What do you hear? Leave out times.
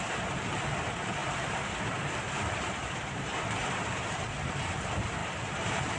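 Heavy rain hitting a car's roof and windshield, heard inside the cabin as a steady dense hiss, with the low rumble of the car driving underneath.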